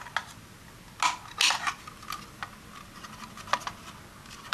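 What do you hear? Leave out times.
The hard plastic case of a First Alert CO605 carbon monoxide alarm is handled and turned over, giving scattered sharp clicks and taps.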